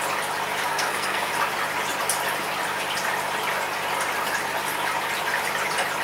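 Aquarium water circulating: a steady splashing trickle with small scattered ticks and a faint low hum underneath.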